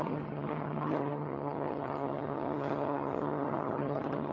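Lockheed Martin F-22 Raptor's twin F119 turbofan engines as the fighter maneuvers overhead: steady jet noise with no letup.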